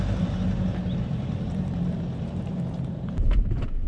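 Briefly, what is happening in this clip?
Four-wheel drive engine running steadily at low revs as it crawls over a rocky track.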